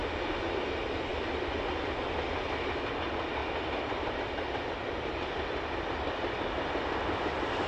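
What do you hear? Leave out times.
Heritage diesel locomotives hauling a passenger train.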